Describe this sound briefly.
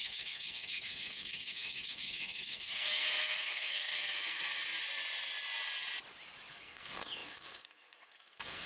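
Angle grinder grinding down a weld on a steel tube, a steady hiss over a steady motor whine.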